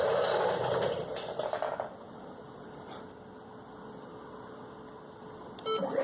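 Stepper motors of a homemade CNC pen plotter running under Mach3 control, whirring in short moves: a spell of about two seconds at the start, then stepped tones changing in pitch and a click near the end.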